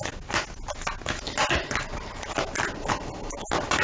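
A deck of tarot cards being shuffled by hand, the cards rustling and clicking against each other in irregular quick bursts, with a few sharper slaps.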